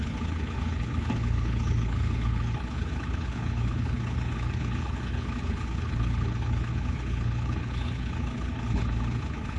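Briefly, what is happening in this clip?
Tipper truck's diesel engine revving up and down as the loaded truck manoeuvres.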